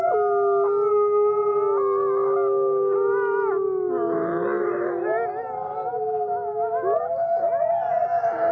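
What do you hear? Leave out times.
Gray wolf howling: long, drawn-out howls that slide up and down in pitch.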